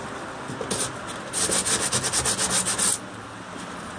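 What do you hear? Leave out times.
Hand-sanding fiberglass with a sanding block: quick back-and-forth scrubbing strokes that stop briefly a few times, with a sharp knock or two.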